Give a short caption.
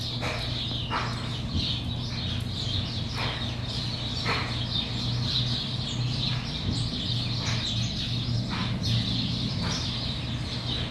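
House sparrows chirping: scattered short chirps at irregular intervals over a steady low hum.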